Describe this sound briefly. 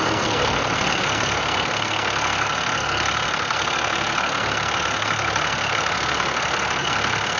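International DT466 7.6-litre inline-six turbo diesel of a 2000 International 4900 dump truck idling steadily.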